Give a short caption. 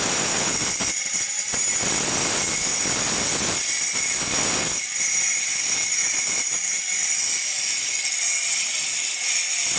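Angle grinder cutting into a concrete block wall: a loud, steady high whine over grinding noise.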